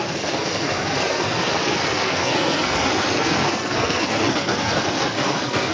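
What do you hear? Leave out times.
Small waterfall on a fast mountain stream: water rushing and splashing over rocks and a little cascade.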